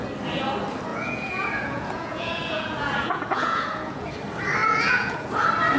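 Background chatter of several people, children's voices among them, with one sharp click about three seconds in.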